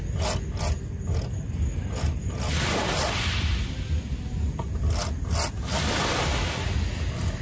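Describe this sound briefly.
Rasping scrapes and short clicks from a heavy rod and reel being worked against a large hammerhead shark.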